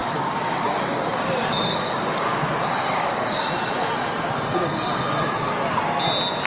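Busy hall of many voices at a volleyball tournament, with sneakers squeaking on the court floor several times and a few sharp ball hits near the end.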